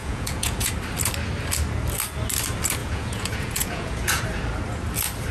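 Key being turned back and forth in a freshly repaired Honda City ignition lock cylinder, checking that the lock works. It makes a run of sharp metallic clicks, about two a second, thinning out near the end.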